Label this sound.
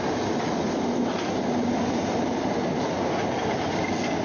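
train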